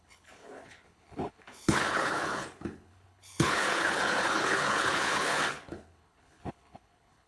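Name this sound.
propane torch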